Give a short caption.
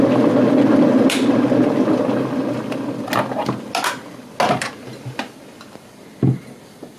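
Electric kettle coming to the boil, a steady noise of heating water.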